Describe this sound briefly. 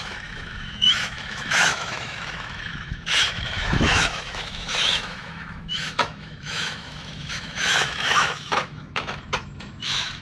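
Brushless RC stadium truck driven in a series of short, irregular throttle bursts, its electric motor whining and its tyres scrabbling on rough asphalt.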